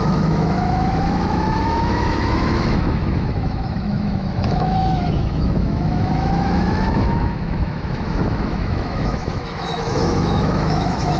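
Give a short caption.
Go-kart engine heard from onboard, its pitch rising again and again as it accelerates along the straights and dropping back off the throttle into the corners, over a steady low rumble.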